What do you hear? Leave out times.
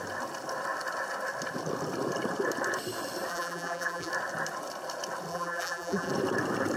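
Underwater sound on a scuba dive: a steady hiss and rumble.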